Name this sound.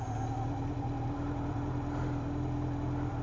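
motorcycle engine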